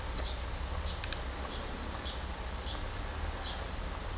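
Computer mouse clicked once, a sharp press-and-release about a second in, over a low steady hum. Faint short high chirps recur about every half second to second.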